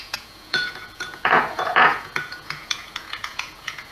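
Metal spoon stirring in a small glass bowl, clicking against the glass in quick irregular taps, with two louder, scraping strokes near the middle; it is mixing ammonium bicarbonate into milk.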